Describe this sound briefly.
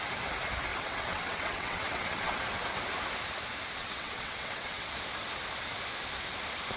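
Waterfall pouring down a sandstone bluff: a steady rush of falling, splashing water.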